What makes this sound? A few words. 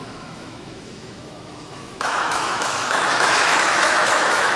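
applause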